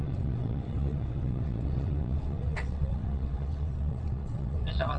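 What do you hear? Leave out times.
Steady low rumble of an E353-series limited express train running, heard from inside the passenger car.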